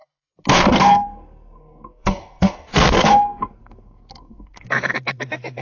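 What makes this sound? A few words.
shotgun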